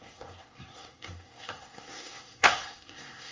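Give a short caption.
Paper cash bills and envelopes being handled: scattered short rustles and light taps.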